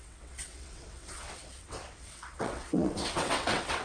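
Light handling sounds from small plastic alcohol-ink bottles on a table: a single click about half a second in, then a few soft knocks and taps in the last second and a half as bottles are picked up and set down.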